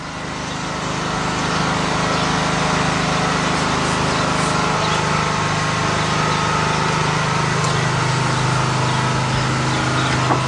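A machine running steadily with a low hum, fading in at the start, with a faint click near the end.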